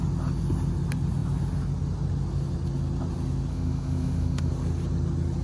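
Steady low hum of a motor running, with a few even tones, and two faint clicks, one about a second in and one near four and a half seconds in.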